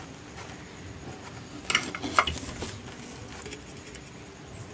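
A short cluster of small clicks and rattles about two seconds in, from hands handling a tone-control board and its hookup wires; otherwise faint room noise.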